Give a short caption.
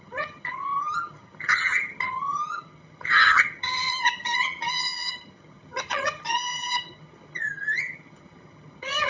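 A green parakeet calling over and over.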